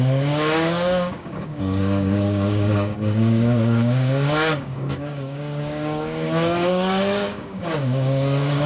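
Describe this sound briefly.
The Alfa Romeo 4C's turbocharged 1.75-litre four-cylinder engine, in a 350 bhp Abarth 595 build, accelerating hard through the gears. The engine note climbs in pitch, drops at each upshift and climbs again.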